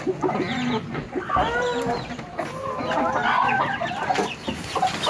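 A group of hens clucking, a stream of short, irregular calls from several birds at once.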